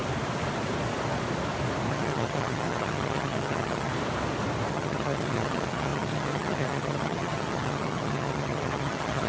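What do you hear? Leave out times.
River water rushing over a low rock ledge into a pool, a steady, even rush with no breaks.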